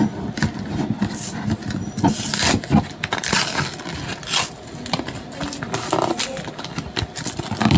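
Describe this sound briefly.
Hands tearing and crinkling the cardboard and plastic packaging of a Pokémon trading card box.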